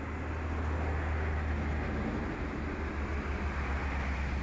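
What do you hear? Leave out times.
A passing motor vehicle.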